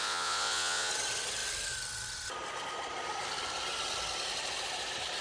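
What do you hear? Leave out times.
Whine of an electric 6x6 RC truck's brushless motors and drivetrain driving rubber tracks.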